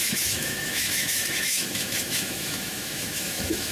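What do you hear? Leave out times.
Flat paintbrush brushing paint across thick paper in quick repeated back-and-forth strokes, a soft dry scratching.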